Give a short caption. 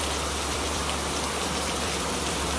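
Steady rainfall, an even hiss of drops with no breaks.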